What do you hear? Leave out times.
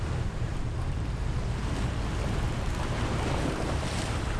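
Wind buffeting the microphone in irregular gusts over the low, steady drone of a large ship's engine.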